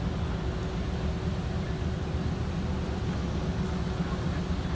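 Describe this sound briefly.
Steady low rumble of a car running, heard from inside its cabin, with a faint steady hum above it.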